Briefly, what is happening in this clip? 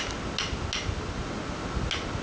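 Flint struck against a carbon-steel striker.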